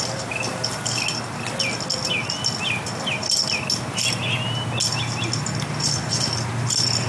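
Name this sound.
birds and insects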